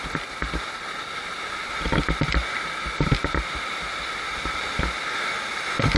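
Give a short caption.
Whitewater rapids rushing steadily past an inflatable raft.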